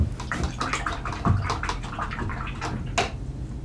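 A paintbrush being swished and rinsed in a jar of water: a run of irregular small splashes, with a sharper one near the end.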